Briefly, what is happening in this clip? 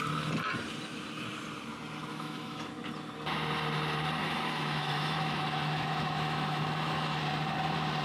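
JCB 3DX backhoe loader's diesel engine running steadily under load as it digs and swings its bucket, with occasional sharp knocks from the bucket and sand.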